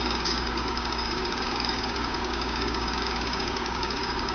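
Wahoo KICKR direct-drive smart trainer running under a rider pedaling steadily, its flywheel and chain giving a continuous mechanical whir and hum.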